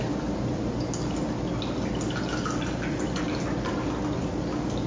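Liquid egg whites pouring from a carton into a Vitamix blender jar: a soft, steady trickle with faint drips.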